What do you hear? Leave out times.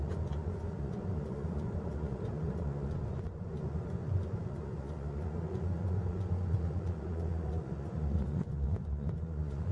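Interior sound of a JAC T5 1.5 flex SUV on the move: steady engine and road rumble, with the engine note rising and falling now and then.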